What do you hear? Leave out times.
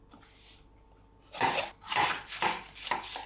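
A chef's knife cutting vegetables on a wooden end-grain cutting board, making sharp knocks as it strikes the wood.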